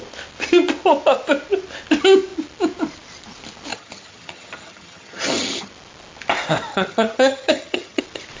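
A man laughing helplessly in quick bursts of giggling, broken by a long breathy wheeze about five seconds in, then another run of laughter.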